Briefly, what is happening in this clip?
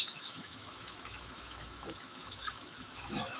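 Crumb-coated chicken drumsticks deep-frying in hot oil in a steel pot.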